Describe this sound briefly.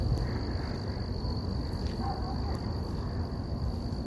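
Insects trilling in one steady, unbroken high tone over a low rumble.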